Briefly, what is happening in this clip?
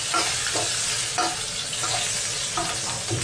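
Meat frying in a wok, with a metal spatula scraping and tapping against the pan.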